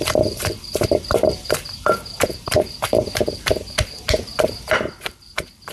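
Wooden pestle pounding shrimp and green mango in a mortar, about three dull knocks a second, stopping about five seconds in.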